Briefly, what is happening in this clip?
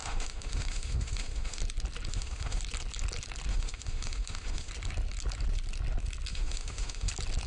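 Strong, gusty snowstorm wind buffeting the microphone, a loud low rumble that rises and falls with each gust.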